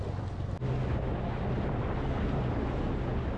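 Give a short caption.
ATV engine running while riding, under heavy wind noise on the microphone.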